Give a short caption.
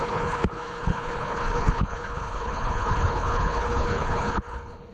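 Model trains running on an exhibition layout: a steady hum with a constant tone and track noise, broken by a few sharp clicks.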